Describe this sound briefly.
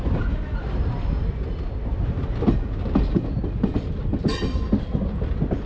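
Passenger train running, its wheels clacking over rail joints.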